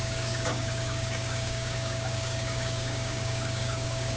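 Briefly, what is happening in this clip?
Digitally boosted background noise of a Sony ICD-PX370 voice recorder: a steady hiss with a low electrical hum and a thin steady tone above it, and no voice in it.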